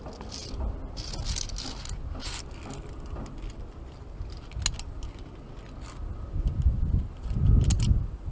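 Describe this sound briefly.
Via ferrata climbing gear: metal carabiners and lanyard clicking and rattling against the steel safety cable.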